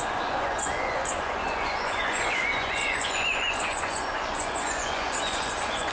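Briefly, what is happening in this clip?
Goldcrests singing.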